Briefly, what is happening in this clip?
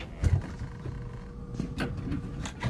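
Knocks and clicks of a glass-door drinks cooler being opened and beer being handled inside it.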